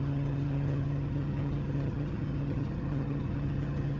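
2018 CF Moto 520L ATV's single-cylinder four-stroke engine running steadily at an even pitch.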